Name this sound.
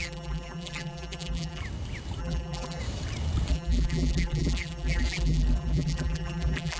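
duckling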